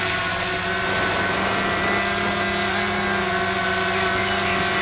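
DJI Mavic Mini quadcopter drone in flight, its propellers giving a steady multi-toned whine.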